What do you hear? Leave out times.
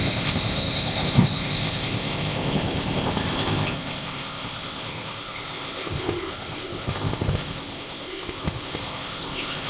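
Homemade band sawmill running steadily, its blade ripping hard jowar wood into boards; the hiss of the cut comes in over the machine's drone in two long passes.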